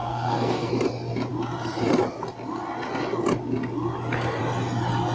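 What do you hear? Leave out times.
Piko H0 model E93 electric locomotive running along the track, its small electric motor and gears whirring with a whine that rises and falls in pitch.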